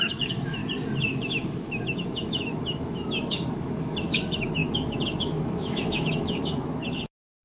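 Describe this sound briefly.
Egyptian Fayoumi chicks peeping over and over in short, high peeps.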